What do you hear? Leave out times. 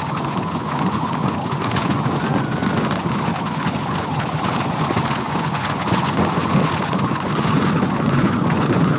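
Bicycle rolling downhill on a gravel road: a steady rush of tyre crunch and rattle over loose stones, with wind on the microphone.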